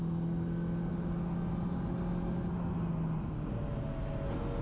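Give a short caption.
BMW 318ti Cup race car's four-cylinder engine running hard at high revs, its note holding steady and creeping up in pitch.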